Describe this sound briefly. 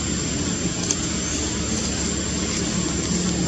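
Steady engine-like rumble with an even hiss over it and a thin, steady high tone.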